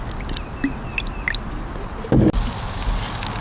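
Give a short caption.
Charcoal fire in a pit barrel cooker sizzling and crackling under hanging, sauce-glazed ribs, with scattered pops.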